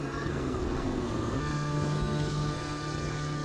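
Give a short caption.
Small engine of a GoPed GoQuad racing quad, heard from on board under way.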